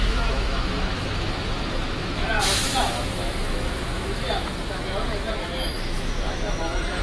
The police are stopping a deceased father, Traffic sound